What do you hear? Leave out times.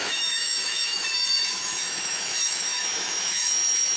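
Freight train tank cars rolling past close by, their steel wheels squealing against the rails in several thin, high, steady tones over a continuous rolling rumble.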